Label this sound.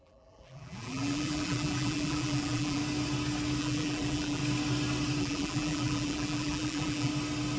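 electric motor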